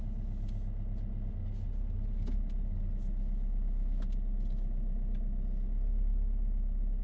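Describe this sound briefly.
Car engine running at low revs, heard from inside the cabin as the car reverses slowly: a steady low rumble with a few faint clicks.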